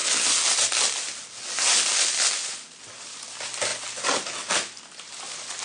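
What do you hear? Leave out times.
Bubble wrap rustling and crinkling in several bursts as it is pulled off a glass hookah base.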